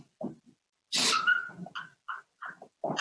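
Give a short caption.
Marker writing on a whiteboard: short, faint squeaks and scrapes, one per stroke, in quick irregular succession.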